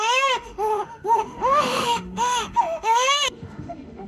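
One-month-old newborn crying hard in pain while receiving a BCG vaccination injection: loud, high-pitched wails in short repeated bursts, about every half second. The crying cuts off suddenly near the end.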